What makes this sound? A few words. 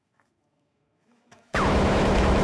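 explosion sound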